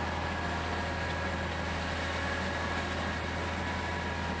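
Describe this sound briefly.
Case IH CVX195 tractor's engine running steadily under load, heard from inside the cab, with a low drone and a few steady whining tones from the driveline. It is working a Kuhn HR3003 rotary power harrow.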